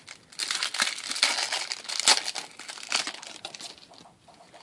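Foil trading-card booster pack wrapper crinkling as it is torn open, loudest in the first three seconds, then fading to light clicks of cards being handled.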